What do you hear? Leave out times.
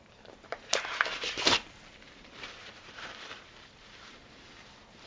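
Thin nitrile gloves rustling and crinkling as they are handled and crumpled up in the hands.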